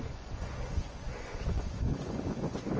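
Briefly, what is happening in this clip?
Wind on a handheld camera's microphone, with irregular footsteps, rustling and knocks from walking through long grass and climbing over a stile at a stone wall.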